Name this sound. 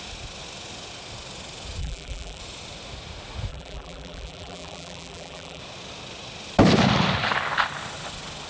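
rifle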